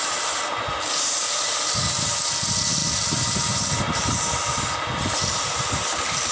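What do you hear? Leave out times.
Wood lathe running steadily with a long wooden table-leg blank spinning as it is worked, a continuous hiss over a faint steady whine.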